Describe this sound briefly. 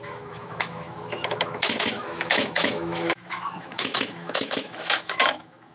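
Pneumatic nail gun firing nails into pine boards: sharp snapping shots, several in quick succession, mixed with the knock and clatter of loose wooden boards being handled.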